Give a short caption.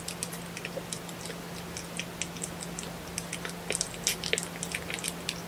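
Cats: rapid small crunching clicks run throughout.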